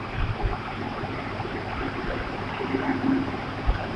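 Steady low background noise with faint scratching of a marker writing on a whiteboard.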